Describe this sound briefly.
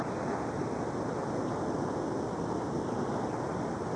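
Ocean surf breaking and washing in, with wind buffeting the microphone.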